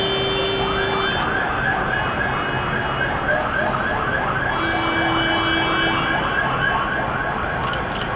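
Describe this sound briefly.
Fire engine siren sounding a fast yelp, a rapid string of short rising wails, with two held steady tones cutting in.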